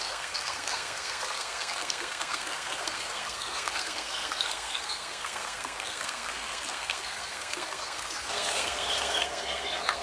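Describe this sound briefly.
Flowing river water rushing steadily.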